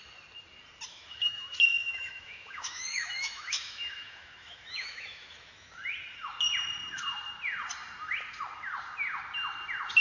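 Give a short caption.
A chorus of Bell Miners (bellbirds) giving incessant ringing, bell-like 'tink' calls, many birds overlapping into a windchime-like sound.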